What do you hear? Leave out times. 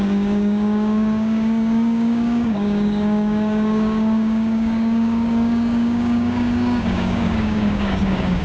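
Mitjet race car engine heard from on board under hard racing.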